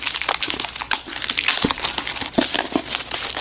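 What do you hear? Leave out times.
Plastic shrink wrap on a hardcover book being torn open and peeled off by hand, crinkling and crackling.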